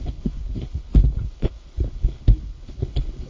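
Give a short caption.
Handling noise: a run of irregular clicks and knocks with low thumps.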